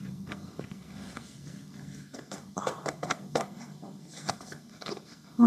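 Light clicks, taps and rustles of cardboard game tokens and cards being handled on a felt table, scattered, growing more frequent about halfway through. A short vocal sound comes right at the end.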